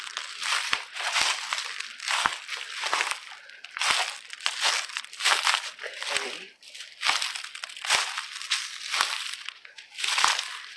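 Footsteps crunching through dry fallen leaves on a woodland floor: a steady walking pace of about one step a second, each step a crackly rustle.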